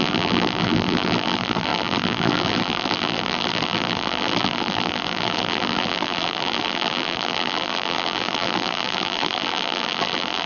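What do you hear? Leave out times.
Rain falling on a car's roof and windows, heard from inside the cabin as a steady hiss.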